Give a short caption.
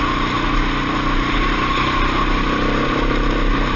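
Dirt bike engine running as the bike is ridden over a rough dirt trail, its pitch rising and falling with the throttle.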